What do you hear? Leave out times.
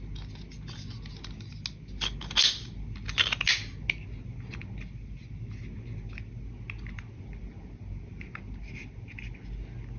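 3D-printed plastic gravity knife fidget toy being flicked, its printed blade sliding and snapping in and out of the handle with sharp plastic clicks. The clicks come in three short groups, a few at a time, with pauses between.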